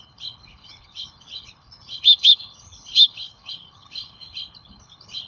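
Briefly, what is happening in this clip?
Small songbirds chirping.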